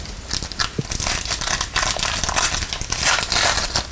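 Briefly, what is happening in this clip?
A 2018 Donruss Baseball card pack's foil wrapper being torn open and crinkled by hand.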